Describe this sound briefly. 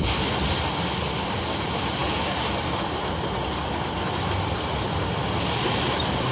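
Typhoon wind and heavy rain, a steady roar of wind with the hiss of rain.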